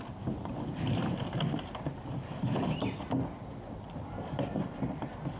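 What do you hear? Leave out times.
A Labrador dragging and pushing a rigid plastic kiddie pool over the grass with its mouth: scattered knocks, scrapes and short squeaks of plastic.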